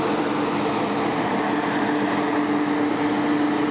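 Steady drone of a large ship's machinery heard on deck: a constant hum over an even rushing hiss, unchanging throughout.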